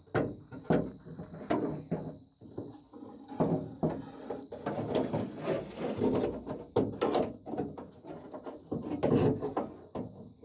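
A door latch knocking, clunking and scraping against the inside of a hollow steel 1988 Ford F-150 door as it is worked into the door cavity by hand; irregular knocks with some ringing from the door shell.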